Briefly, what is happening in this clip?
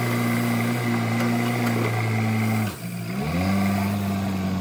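Diesel engine of a JCB 3DX backhoe loader running under load, its pitch dropping and rising again several times as the throttle is worked while the machine drives and handles its front loader bucket.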